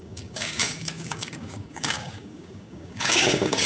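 A few short bursts of rustling from packaging being handled, the loudest near the end.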